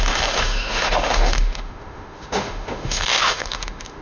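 Foil wrappers of Donruss Basketball trading-card packs crinkling as the packs are handled, then a pack wrapper ripped open in one loud burst about three seconds in.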